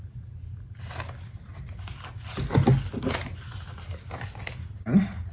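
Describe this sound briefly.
Paper and craft materials being handled at a work table: light rustling and small clicks.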